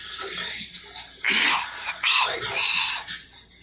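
A young child's whispered, breathy vocal sounds: a few short hissy bursts of breath in the second half, with no clear words.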